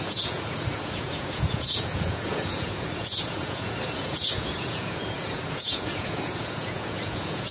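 A bird chirping repeatedly: six short, high single chirps, each dropping slightly in pitch, about one every second and a half, over a faint outdoor background.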